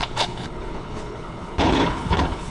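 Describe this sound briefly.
Knocks and clatter of a lidded plastic food-storage container being handled in an under-counter cabinet.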